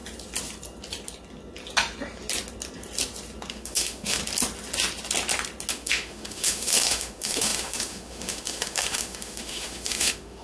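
Boiled shellfish shells being cracked and peeled apart by hand: an irregular run of sharp crackling clicks and tearing that dies away near the end.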